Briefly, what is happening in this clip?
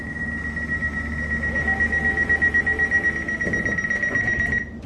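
Steady low electrical hum of a Class 701 electric train standing at a platform, heard inside the carriage.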